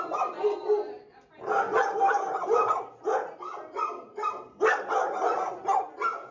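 Dog barking repeatedly in short barks that come in several bursts, with brief pauses between them.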